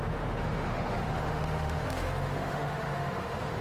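Minneapolis-Moline tractor engine running steadily at low speed as the tractor moves slowly, with a brief hiss about halfway through.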